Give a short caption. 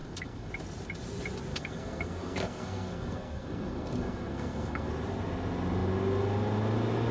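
Inside a car.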